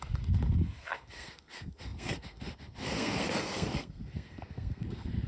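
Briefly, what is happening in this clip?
A young Shorthorn sniffing and nosing at the phone close up, its breath snuffling into the microphone.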